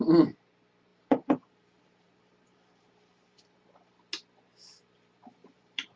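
Drinking glasses handled on a wooden table: a short loud burst near the start, then two sharp knocks close together, like a glass set down on the tabletop, followed by faint scattered clicks.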